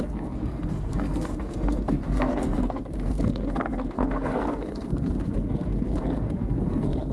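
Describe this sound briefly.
Mountain bike descending a rocky dirt singletrack, heard from a camera on the bike: a steady rumble of knobby tyres over dirt and stones, with frequent rattles and knocks from the bike, and wind buffeting the microphone.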